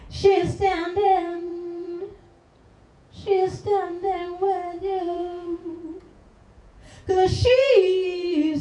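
Woman singing solo into a microphone with no band playing beneath: three phrases with held, slightly wavering notes, separated by short pauses.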